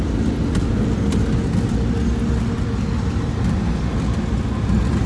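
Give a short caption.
Vehicle engine running steadily under way, heard from inside the vehicle as a constant low hum.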